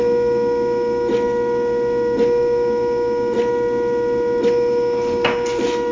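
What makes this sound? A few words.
printer-scanner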